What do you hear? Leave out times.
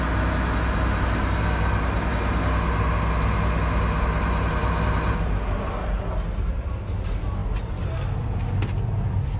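Engine of a small tracked machine running at raised speed.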